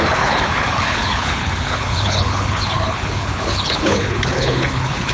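Outdoor ambience: a steady low hum, with small birds chirping now and then and some fainter, lower calls in the second half.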